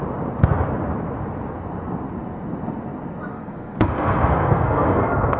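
Aerial fireworks bursting: a sharp bang about half a second in and a louder one about four seconds in, with a continuous noisy rumble of further bursts between and after them.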